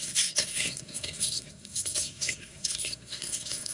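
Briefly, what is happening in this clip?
Electrical tape being pulled off its roll and wrapped around wires and plastic wire loom: a continuous run of irregular, hissy crackles as the tape unwinds.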